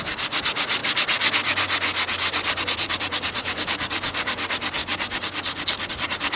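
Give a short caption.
Hand sanding of a gel coat repair on a fibreglass boat hull.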